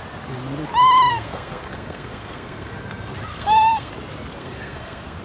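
A macaque giving two short, high-pitched coo calls, each rising and then falling in pitch: one about a second in, the other near four seconds in.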